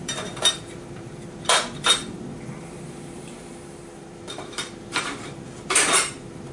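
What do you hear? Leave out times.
Small metal parts and hardware clinking and clattering as they are picked up and handled.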